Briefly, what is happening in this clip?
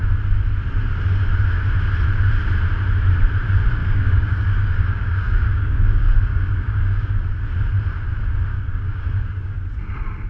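Wind rush and a heavy low rumble on the microphone of a camera riding on a mountain bike as it rolls down a dirt trail, with an occasional sharp knock from a bump.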